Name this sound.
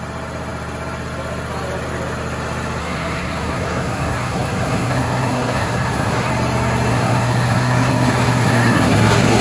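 sawmill engine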